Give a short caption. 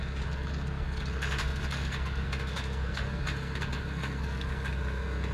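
Crawler bulldozer's diesel engine running steadily, heard from inside the cab, with frequent cracks and clanks throughout.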